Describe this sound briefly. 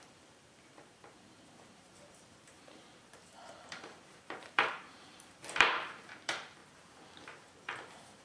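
Handling noise of a plastic extension-cord plug and multimeter probe leads on a wooden tabletop.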